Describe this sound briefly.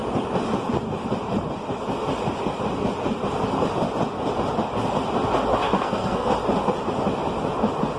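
Passenger train carriage running along the track, heard at an open barred window: a steady rumbling clatter of wheels and coach.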